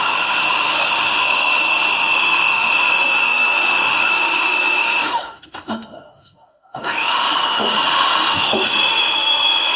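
Hydraulic pump driving a mono-strand post-tensioning stressing jack, running steadily with a high whine as it pressurises the jack to tension the steel strand. It cuts off about halfway, goes nearly quiet for over a second, then starts again with a brief rising whine and runs on until it cuts off near the end.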